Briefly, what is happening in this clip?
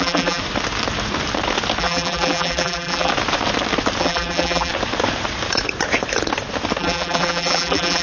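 Rain pattering in a dense, steady scatter of small ticks, mixed with venison and mushrooms sizzling in an iron skillet.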